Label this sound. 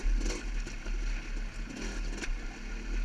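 dirt bike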